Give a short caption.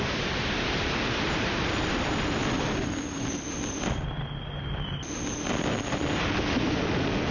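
Kawasaki ZX6R inline-four sportbike accelerating hard, its engine note climbing steadily.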